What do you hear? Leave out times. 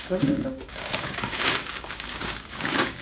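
Clear plastic wrap crinkling and rustling in irregular bursts as an item is wrapped by hand.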